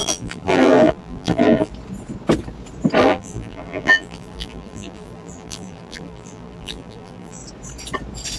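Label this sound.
dishes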